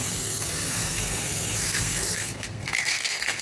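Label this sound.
spray paint can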